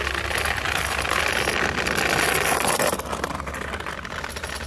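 Small wheels of a kids' three-wheeled kick scooter rolling over paving stones: a rough, rattling hiss that grows louder as it passes close by about two and a half seconds in, then drops away.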